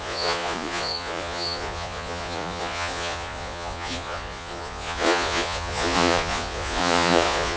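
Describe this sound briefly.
Gentle surf: small waves washing in and easing off in slow swells.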